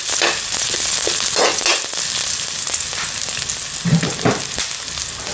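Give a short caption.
Sliced onions and garlic sizzling in hot oil in a large metal wok, stirred with a metal ladle that scrapes and clicks against the pan.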